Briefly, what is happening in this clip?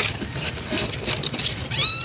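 Nursing kittens giving many short, high-pitched squeaky mews, each rising and falling, over rustling and scratching on the cardboard box as they crawl against their mother.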